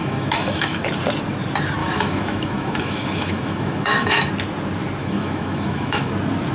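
A metal spoon stirring thick yogurt raita in a ceramic plate, clinking against the plate at irregular moments. The loudest clink comes about halfway through.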